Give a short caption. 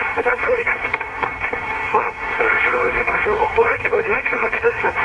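A distant station's voice received on lower sideband through a President Lincoln II+ CB radio's speaker: thin, telephone-like speech over a steady low hum.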